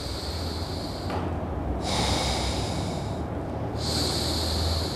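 A man breathes slowly and audibly through one nostril at a time during nadi shuddhi alternate-nostril breathing: three airy nasal breaths, each about a second and a half, with short gaps between them.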